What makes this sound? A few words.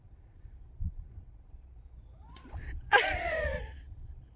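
footsteps in mud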